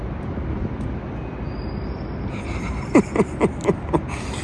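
Outdoor background noise: a steady low rumble, with four short falling chirps about two and a half to three and a half seconds in.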